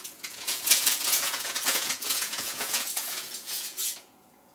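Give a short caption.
Hands preparing a cat's medicine and food.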